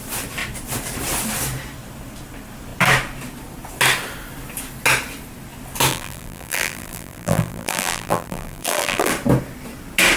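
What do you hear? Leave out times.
Metal Upper Deck The Cup hockey-card tins and their lids being handled and set down on a glass counter: irregular sharp clacks and clicks.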